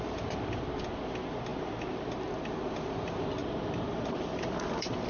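Steady road and engine noise inside the cabin of a 2008 BMW 650i with its N62 V8 at a light cruise. A light ticking and a few faint clicks sound over it.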